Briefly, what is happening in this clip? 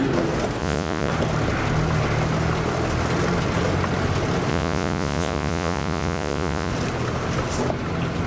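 A propane bobtail tanker truck's engine running as it drives along a gravel road, heard from inside the cab, with steady tyre and road noise.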